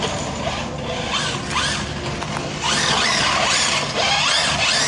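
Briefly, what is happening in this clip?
FG Sportsline BMW M3 RC car's two-stroke petrol engine revving up and down as the car drives, its high-pitched note rising and falling several times.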